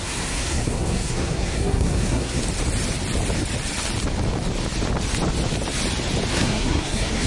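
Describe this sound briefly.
Heavy wind-driven rain in a storm, with strong gusts hitting the microphone as a loud, steady low rumble under the hiss of the downpour.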